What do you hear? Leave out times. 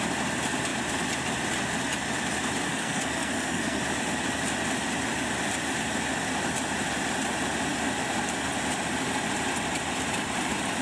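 Yanmar 4T100 combine harvester running steadily at close range while it cuts and threshes rice, its diesel engine and harvesting machinery making a continuous, even drone.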